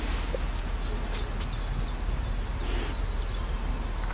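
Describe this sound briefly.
Czechoslovakian wolfdog digging in soft earth: scattered scrapes and scuffs of paws and snout in the dirt, with faint high chirps in the background.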